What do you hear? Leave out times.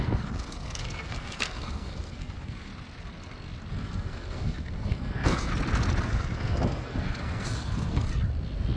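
Wind rumbling on an action-camera microphone while a mountain bike rolls fast down a gravel trail, its tyres crunching over loose stones. Several sharp clacks come through as the bike rattles over bumps.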